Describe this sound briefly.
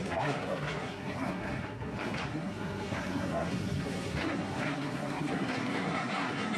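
Caterpillar excavator's diesel engine running steadily under load while its hydraulic crusher jaws crunch and break concrete slabs.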